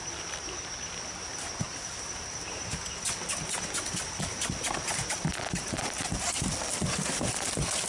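Horses' hooves walking on a dirt woodland trail, a string of irregular soft thuds that starts about two and a half seconds in and grows louder and denser from about halfway.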